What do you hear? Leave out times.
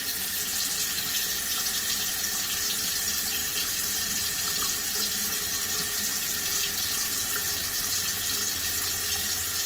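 Water running steadily from a tap or shower, a constant hiss.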